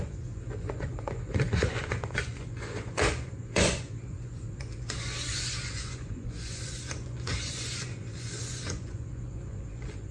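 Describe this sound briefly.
Plastic toner cartridge being handled and pushed into a laser printer drum unit: light plastic knocks and rattles.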